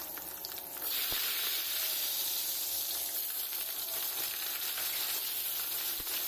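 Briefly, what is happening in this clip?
Halved baby potatoes frying in hot oil in an iron kadai.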